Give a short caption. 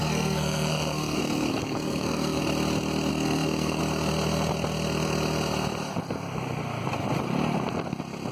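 Motorcycle engine running at cruising speed with wind rush over the microphone.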